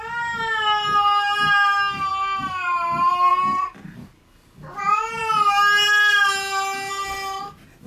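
Domestic cat yowling at another cat: two long, drawn-out caterwauls of three to four seconds each, the second starting about four and a half seconds in.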